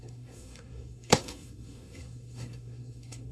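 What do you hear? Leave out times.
Cardboard shipping box being opened and handled.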